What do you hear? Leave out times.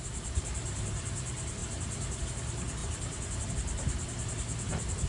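A steady, high-pitched insect chorus with a fast, even trill, over a low rumble.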